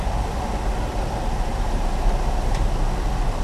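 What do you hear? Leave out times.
Steady low rumble of a car idling, heard from inside the cabin.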